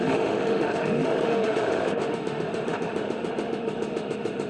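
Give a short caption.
Motobécane AV89 moped's freshly rebuilt 50 cc two-stroke single running, with a few short rises in revs.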